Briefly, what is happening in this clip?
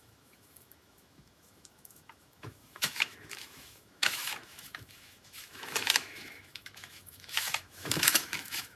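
Wet paper netting being handled, scrunched and pulled apart by hand: short bursts of crinkling and tearing with quiet gaps between them.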